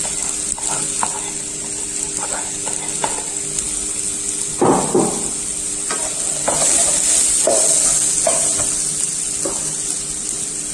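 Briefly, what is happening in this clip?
Onion, garlic and chilli sizzling in a nonstick wok, stirred with a spatula that scrapes the pan.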